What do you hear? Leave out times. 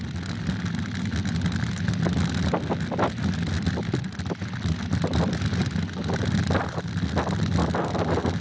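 Wind buffeting the microphone of a phone mounted on a mountain bike riding a gravel dirt road, with a steady low rumble and frequent short knocks and rattles as the bike jolts over bumps.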